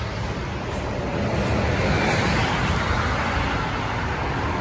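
Steady road noise of a moving car: an even rumble and hiss.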